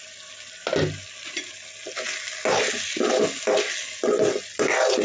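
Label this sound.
stirring pan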